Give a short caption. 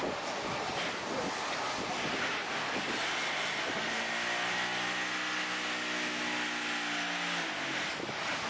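Concrete block-making machine running: loud, continuous clattering and rattling of the moulding and conveying machinery.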